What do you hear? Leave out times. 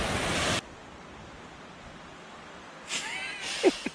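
Surf crashing against lava rock.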